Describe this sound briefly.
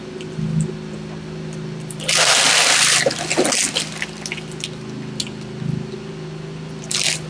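Handling noise as a football helmet is turned over in the hands.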